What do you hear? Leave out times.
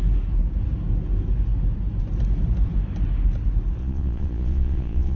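Steady low rumble of a car driving on a town road, engine and tyre noise heard from inside the cabin.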